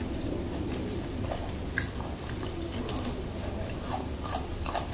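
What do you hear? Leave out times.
Chewing close to the microphone: small crisp clicks and crackles of food being bitten and chewed.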